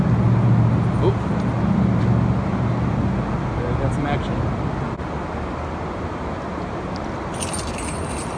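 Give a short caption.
Spinning reel being cranked to bring in a fish.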